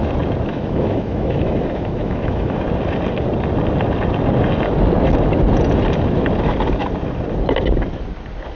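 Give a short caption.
Mountain bike ridden fast along a dirt singletrack: wind buffeting the camera microphone over the rumble of tyres on the trail.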